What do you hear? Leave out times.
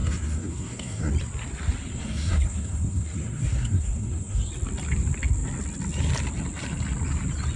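Outdoor ambience dominated by a steady, high-pitched insect drone, over a low rumble and faint distant voices.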